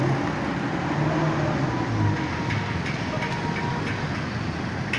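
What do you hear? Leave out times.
City street traffic: jeepney, motorcycle and bus engines running and passing, with engine revs rising and falling.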